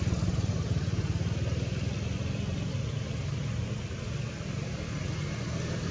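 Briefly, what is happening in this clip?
Steady low motor drone with a constant hiss over it, unchanging throughout.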